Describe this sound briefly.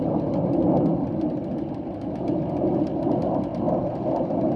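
Vittorazi Moster 185 single-cylinder two-stroke paramotor engine running steadily on a trike, heard from a distance across open snow.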